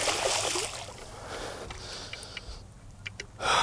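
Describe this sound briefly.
A person breathing hard close to the microphone.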